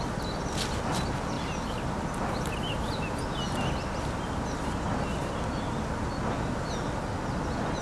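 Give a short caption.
Outdoor ambience: small birds chirping and twittering over a steady low rumble.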